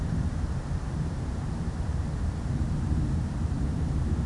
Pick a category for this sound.
Soundscapes > Nature